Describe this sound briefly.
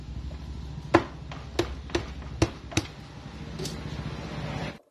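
Sharp metal knocks and clicks as the magneto cover is pushed and tapped onto the motorcycle engine case, over a low steady hum.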